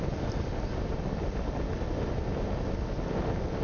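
Steady wind rush from the onboard camera of a fixed-wing RC plane in flight, with a faint high whine running throughout.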